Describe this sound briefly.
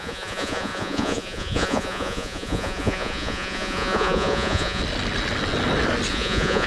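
Mountain bike riding fast over dry dirt singletrack: tyres rolling and crunching over dirt and roots, with frequent rattles and knocks from the bike and wind buffeting the microphone.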